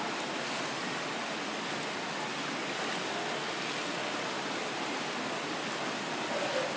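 Indoor swimming pool ambience: a steady wash of moving water.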